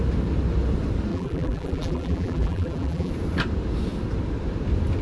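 Intercity coach bus running on the road: a steady low rumble of engine and road noise, with a faint tick about two seconds in and a sharper one a little past halfway.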